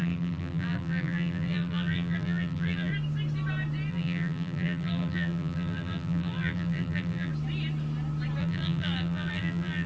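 Tour boat's motor running with a steady low drone, under a busy stream of quick high chirps.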